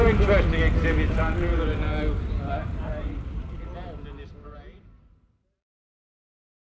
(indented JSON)
{
  "title": "Steam Rally, Welland, Worcestershire, UK - Rally",
  "date": "2019-07-28 14:32:00",
  "description": "A walk around part of the Welland Steam Rally including road building, ploughing, engines modern and old, voices, brass band, steam organ.",
  "latitude": "52.06",
  "longitude": "-2.29",
  "altitude": "36",
  "timezone": "Europe/London"
}